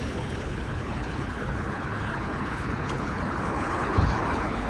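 Night street ambience of passing road traffic: an even rush of car noise, with a brief low thump about four seconds in.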